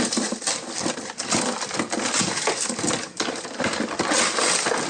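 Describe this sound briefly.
Cardboard box and plastic toy packaging being pulled, bent and torn by hand: a continuous run of crinkling and crackling with many irregular clicks and snaps.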